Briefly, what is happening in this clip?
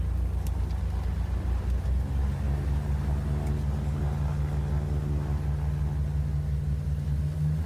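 Twin piston engines of a Cessna 402C (turbocharged six-cylinder Continental TSIO-520s) running with propellers turning, a loud steady drone heard inside the cabin.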